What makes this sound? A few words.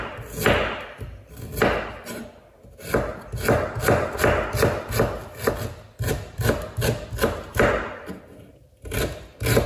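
knife chopping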